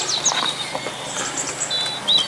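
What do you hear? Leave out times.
Small birds chirping and singing faintly, a scatter of short high whistles and quick falling chirps over quiet outdoor background noise.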